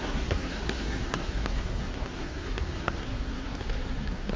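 Rain falling, a steady hiss with scattered drops ticking sharply close by at irregular moments.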